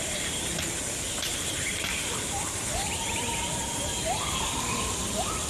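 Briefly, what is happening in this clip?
Forest ambience: a steady high insect drone.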